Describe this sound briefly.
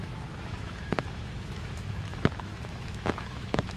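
Steady rain falling.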